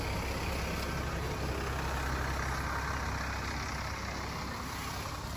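A steady low engine rumble, like a heavy vehicle idling, with a constant wash of outdoor noise over it, easing off slightly toward the end.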